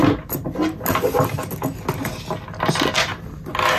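Gold-tone metal chain strap and snap-hook clasps of a Louis Vuitton Papillon Trunk clinking and jangling as the strap is clipped on and the bag is lifted, with leather rustling. Irregular clicks, the loudest about a quarter second in.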